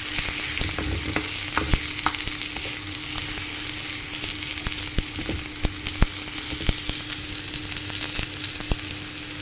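Shredded cabbage, red onion and egg sizzling in a frying pan as a wooden spatula stirs them, with scattered clicks of the spatula against the pan. The sizzling cuts off suddenly near the end.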